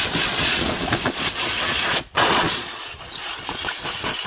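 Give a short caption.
Compressed air hissing as it blasts dust out of a STIHL TS 420 concrete saw's pleated paper air filter.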